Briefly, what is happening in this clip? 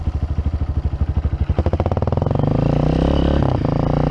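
Honda CRF230F dirt bike's single-cylinder four-stroke engine running as the bike rides along.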